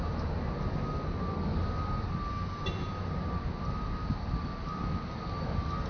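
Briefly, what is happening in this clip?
Downtown street ambience: a steady rumble of traffic.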